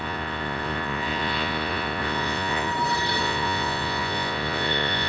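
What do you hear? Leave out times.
Freight train cars rolling past, the wheels squealing in several steady high tones over the rumble of wheels on the rails.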